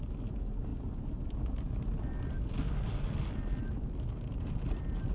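Vehicle driving on a wet dirt road, heard from inside the cabin: a steady low rumble of tyres and engine mixed with wind, scattered clicks, and a few short faint beeps in the second half.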